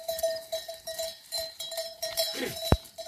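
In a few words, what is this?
animal bell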